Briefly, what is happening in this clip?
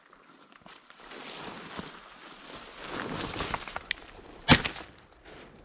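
A swelling rush of noise from a large flock of ducks lifting off the marsh.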